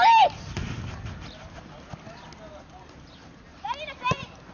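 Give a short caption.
Children's high-pitched shouts and calls during a football game.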